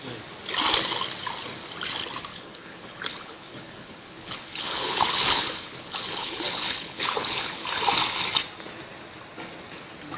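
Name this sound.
water splashing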